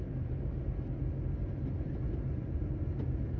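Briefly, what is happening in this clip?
A truck's diesel engine running steadily with heavy road rumble, heard from inside the cab while driving.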